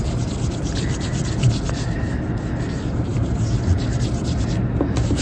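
Rubber eraser rubbing back and forth on paper, scrubbing out pencil lines.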